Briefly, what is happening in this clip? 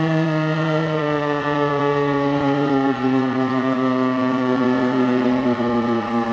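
E57 electromechanical civil-defence siren sounding its test signal.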